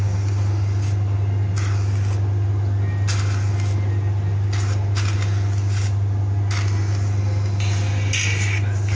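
Hydrafacial machine running with a steady low-pitched hum. Short, irregular hisses of suction or spray come from the handpiece as it works over the skin.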